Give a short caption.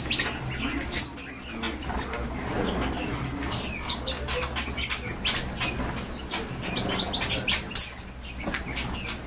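Hoopoe flapping and fluffing its wings in a dust bath, with several sharp flurries, amid many short high bird chirps throughout.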